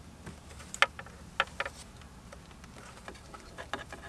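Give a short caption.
Scattered light clicks and taps, about a dozen at uneven intervals, from wiring harness connectors and plastic dash parts being handled during a head unit install.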